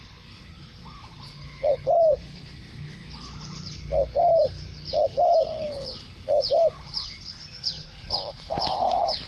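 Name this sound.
dove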